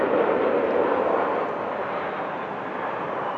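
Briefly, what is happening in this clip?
Turbofan engines of regional jets landing. A Bombardier CRJ rolls out on the runway, with a steady high whine over the engine noise.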